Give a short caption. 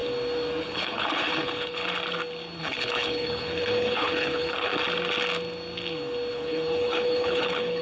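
Bagless upright vacuum cleaner running over carpet: a steady motor whine over a lower hum that rises and falls in pitch, with repeated short bursts of rattling as crunchy debris is sucked up.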